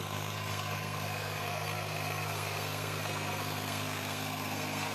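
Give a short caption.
New Holland 5620 tractor's diesel engine running steadily under load while pulling a tine cultivator through dry soil.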